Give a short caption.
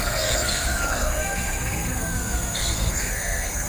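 Village ambience.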